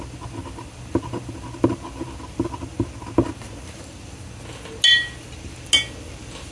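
Glass dip pen scratching and ticking faintly on a paper swatch card as a few letters are written. Then come two sharp clinks with a short high ring, about a second apart, which are the loudest sounds.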